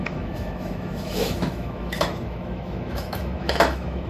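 Small nail tools and brushes being handled and set down on a work table: a handful of light clicks and knocks, the sharpest a little past two seconds in and two close together near the end, over a low steady hum.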